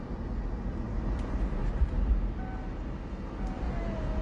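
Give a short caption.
Steady road and engine noise heard from inside a moving car, mostly a low rumble.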